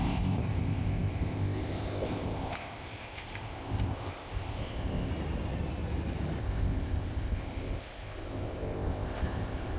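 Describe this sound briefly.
Town street traffic.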